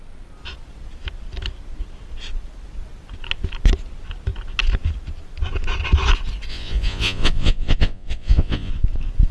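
Handheld camera being moved and bumped against the bedding, with many sharp knocks and rubbing, and a Siberian husky panting close to the microphone. The knocking grows busier from about the middle on.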